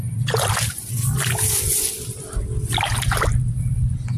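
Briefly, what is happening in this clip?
Water sloshing and splashing in irregular strokes among rice plants, over a steady low rumble.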